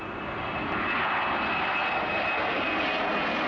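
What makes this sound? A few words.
jet airliner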